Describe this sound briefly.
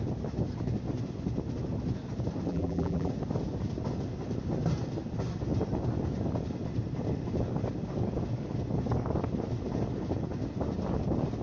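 Steam-hauled heritage train, drawn by a Ty42 locomotive, running along the line. Its wheels clatter over the rails and air rushes past an open carriage window.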